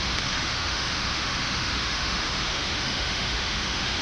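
Steady hiss with a low rumble underneath: the flight deck background noise of a parked Boeing 787-9 with its engines not yet started, typical of air conditioning airflow and equipment cooling fans.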